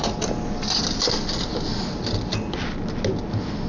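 Retractable tape measure being handled on a bench top: scattered clicks and light knocks, with a brief rasp about a second in.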